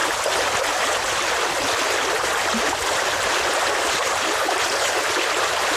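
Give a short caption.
Steady rush of flowing river water, with small splashes from a person wading and groping along the riverbed.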